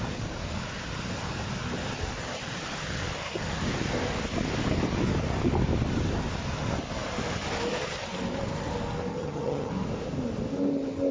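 Outboard engines of racing inflatable powerboats running out on the water, mixed with wind buffeting the microphone and surf. A steady engine tone comes through more clearly in the last few seconds.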